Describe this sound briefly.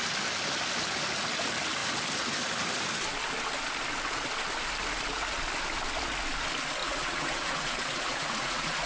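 Small waterfall trickling over rock ledges into a shallow pool: a thin, steady rush of falling water from a stream running low.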